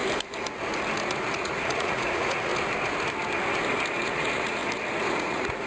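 G-scale model train running on its track, heard from a camera riding on one of its cars: a steady mechanical rolling rattle of wheels and gearing, with a few sharp clicks in the first second.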